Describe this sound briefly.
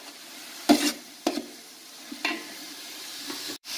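Onions and chicken pieces sizzling in hot oil in a large metal cooking pot, with a metal spoon scraping and clicking against the pot as it stirs.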